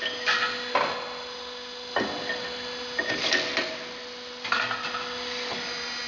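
Fan flanging machine's motor humming steadily while a sheet-steel fan housing is handled on its rollers, with several sharp metallic clanks and scrapes of the thin sheet metal against the machine, the loudest about two seconds in.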